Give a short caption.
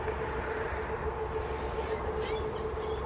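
Steady low rumble with an even hum from a passing container ship's engines.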